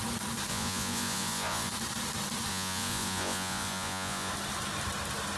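Thin slices of red meat sizzling and crackling in a hot frying pan on a ceramic electric hob, over a steady low hum.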